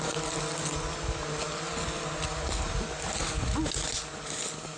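A steady buzzing hum made of several even tones, with a few short crackles about three and a half seconds in.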